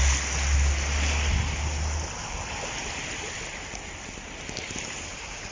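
Small waves lapping and washing onto a sandy beach on a calm sea. It is loudest in the first couple of seconds and then settles into a soft wash. A low steady rumble runs through the first two seconds or so.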